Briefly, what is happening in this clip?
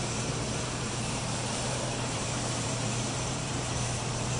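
Hydro-Force hard-surface spinner tool cleaning tile and grout: the steady roar of its water jets and extraction vacuum over an even, deep hum.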